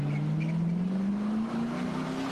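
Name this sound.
race car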